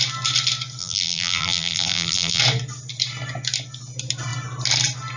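Plastic packaging crinkling and rustling as it is handled, in irregular crackling bursts, over a steady low hum.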